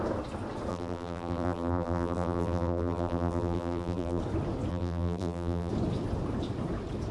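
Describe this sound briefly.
Steady rain falling, with many small drips and spatters.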